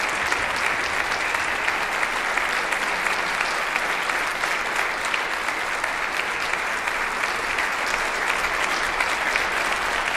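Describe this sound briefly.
Concert audience applauding steadily after the bass trombone concerto.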